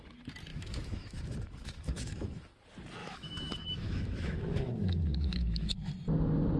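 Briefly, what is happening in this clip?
Clunks and knocks of gear being handled on a bass boat deck, including the bow trolling motor.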